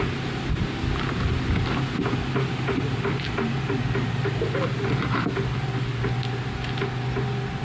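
Knife slicing through the firm flesh of an artist's conk bracket fungus on a wooden plank: a run of irregular crunching clicks and taps, loudest about four and a half seconds in, over a steady low hum.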